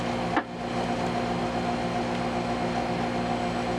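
Steady hiss and hum with a few low, even tones from a 2-metre FM transceiver's speaker while the channel is open and no one is talking, broken by a short click about half a second in.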